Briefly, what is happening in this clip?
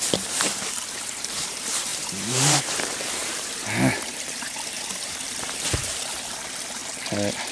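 Shallow water trickling across a flooded, muddy trail, with a few short knocks and three brief wordless vocal sounds.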